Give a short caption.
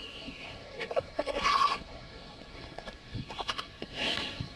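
An animal's calls.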